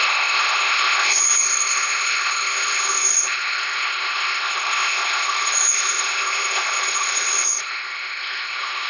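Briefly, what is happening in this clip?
Power tool fitted with a 14 mm end mill, running with a steady high whine as it cuts away the crimped rim that holds the cap on a steel anti-roll bar link, with the lathe turning the part in reverse.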